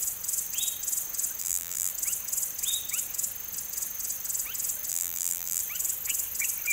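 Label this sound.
insects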